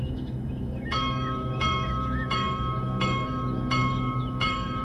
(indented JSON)
{
  "title": "Les Platières, Conjux, France - Clocher chapelle",
  "date": "2020-05-30 12:04:00",
  "description": "La sonnerie du clocher de la chapelle de Conjux après les 12 coups de midi. Au cours du tour du lac en vélo.",
  "latitude": "45.79",
  "longitude": "5.82",
  "altitude": "269",
  "timezone": "Europe/Paris"
}